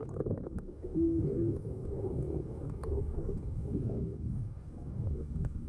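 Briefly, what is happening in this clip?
Underwater ambient noise picked up by a submerged camera.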